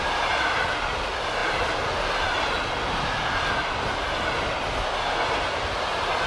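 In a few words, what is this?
passenger train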